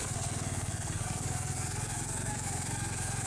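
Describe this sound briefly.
Motorcycle engine running as the bike rides along at low speed.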